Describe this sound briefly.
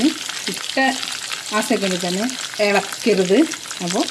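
Chicken pieces frying in oil in a steel kadai: a steady sizzle with scattered pops and spits while a steel spatula stirs them. Over it come short pitched tones that rise and fall, of unclear source.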